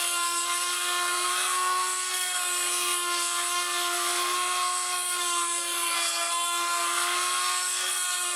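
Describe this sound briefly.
High-speed rotary tool on a home-built copy-milling machine running steadily with a slightly wavering whine, its bit cutting into a turning wooden lure blank with a rasping wood-cutting noise.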